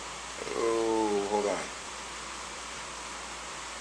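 A man's voice giving one drawn-out, wordless 'uhhh' lasting about a second, its pitch sinking slightly at the end, over a steady low room hum.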